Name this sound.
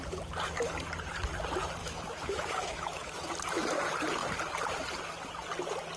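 waves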